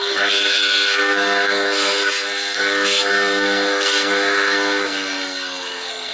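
Electric disc sander running with a steady hum, with scratchy sanding noise in stretches as a small part is held against the abrasive disc. About five seconds in it is switched off and its pitch falls slowly as the disc coasts down.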